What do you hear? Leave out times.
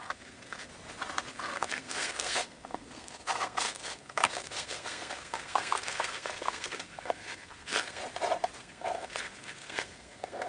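Irregular rustling, scraping and light knocks of materials being handled by hand, in short scattered bursts with brief quiet gaps.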